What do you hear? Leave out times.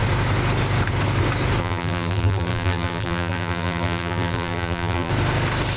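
A 7 kVA portable generator's engine running steadily, with a dense, continuous rattle of fine clicks over its hum.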